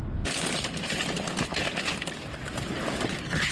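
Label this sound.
chainsaw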